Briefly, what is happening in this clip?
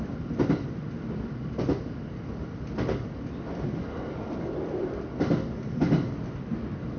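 JR West 227 series 500 electric train running along the line, heard from inside the car.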